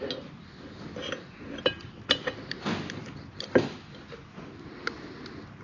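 Steel tailstock parts being fitted by hand into a cast-iron lathe tailstock casting, clinking and knocking against each other: a string of sharp metallic clicks, the loudest about two-thirds of the way through.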